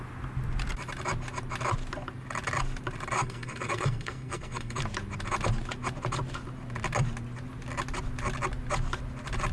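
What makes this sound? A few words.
chisel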